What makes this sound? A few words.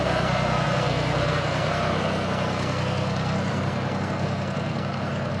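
tractor engine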